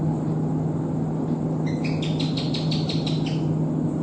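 House gecko chirping: a rapid series of about ten sharp, high clicks over a second and a half, starting about two seconds in.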